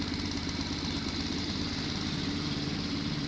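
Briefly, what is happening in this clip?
Snow Dog tracked motor-sled's small engine running steadily while towing a loaded sled over snow.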